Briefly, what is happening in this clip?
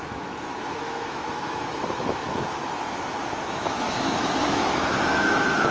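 Machinery of a ZJ30 land drilling rig running with a steady mechanical din.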